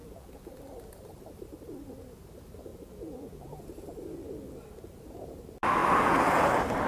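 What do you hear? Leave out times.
Feral pigeons cooing.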